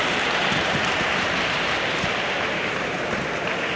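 Spectators in a sports hall applauding, a dense even patter that eases off a little near the end.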